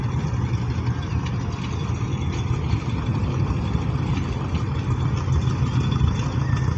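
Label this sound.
tourist train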